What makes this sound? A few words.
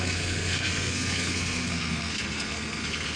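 bird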